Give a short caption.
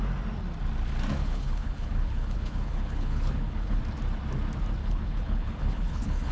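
JLG 10/55 telescopic handler's diesel engine running under hydraulic load, its speed rising and falling as the boom works. A few sharp knocks come through it.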